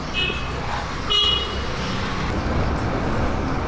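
Steady low rumble of a motor vehicle, with two short horn toots about a second apart near the start.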